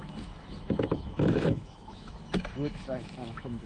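Handling knocks on a fishing kayak as the landing net and catch are put away, with a sharp knock about a second in and a loud, short burst of noise about one and a half seconds in.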